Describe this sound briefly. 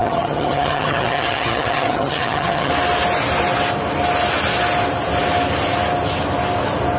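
Airbrush spraying paint onto lures in short hissing spurts, several times. Beneath it runs a steady whir with one constant tone.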